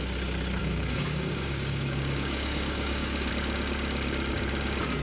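Compact tractor's engine running steadily, with a high hiss over it that fades out about two seconds in.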